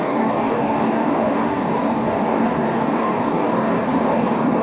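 Semi-automatic packing line running: belt conveyors and machinery making a loud, steady mechanical noise with a faint low hum underneath.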